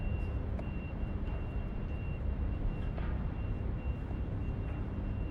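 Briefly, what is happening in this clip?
A steady low machine hum, like an idling engine.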